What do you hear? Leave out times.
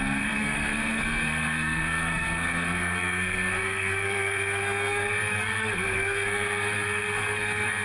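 1988 Honda CBR400RR's inline-four engine at high revs with steady wind noise.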